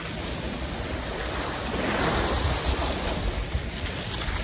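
Small waves washing onto a sandy shore, with wind buffeting the microphone.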